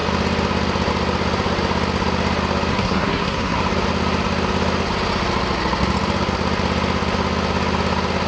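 Briggs & Stratton 20 HP V-twin Intek lawn-tractor engine running steadily. About five seconds in, its speed sags for about a second and then picks up again as one spark plug wire is pulled off during a power balance test. The drop shows that cylinder is firing, so the fault is not a single-cylinder misfire.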